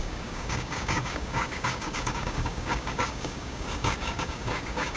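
Paper tortillon rubbing back and forth over a paper tile in a quick run of soft, scratchy strokes, blending freshly laid pencil graphite.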